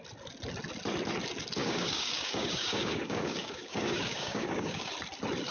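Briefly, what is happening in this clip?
Fireworks display.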